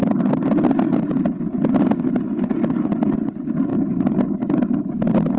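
An engine running steadily with a rough, crackling rattle.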